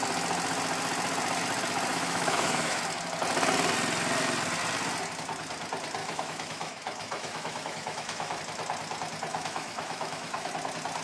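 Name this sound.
motorcycle engine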